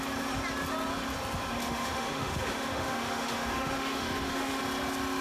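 A D51 steam locomotive standing at the platform, giving off a steady hum of several held tones over a faint hiss. The sound grows a little louder near the end. Scattered light knocks and platform chatter are heard too.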